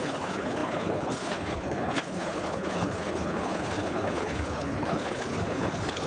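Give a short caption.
Automatic two-line perforating machine for coreless bags on roll running: a steady mechanical clatter of rollers and perforating gear, with sharp clicks now and then.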